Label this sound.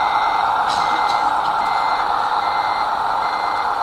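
reversing beeper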